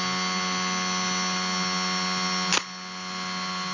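A steady electrical hum, broken about two and a half seconds in by one sharp snap of a brad nailer driving a small brad nail into the pine frame.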